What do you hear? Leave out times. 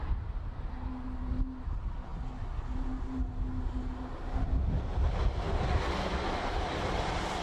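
A diesel multiple unit approaching and running past.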